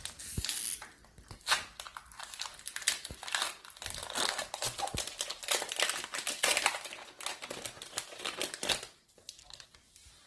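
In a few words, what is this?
foil wrapper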